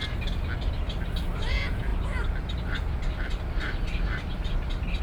羅東林業文化園區, Luodong Township - Birdsong
Beside railroad tracks, Birdsong sound